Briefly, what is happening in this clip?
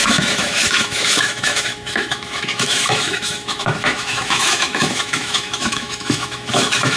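Close-up hand handling of thin cardboard deck boxes and shrink-wrapped packs: a steady run of soft scrapes, taps and crinkles.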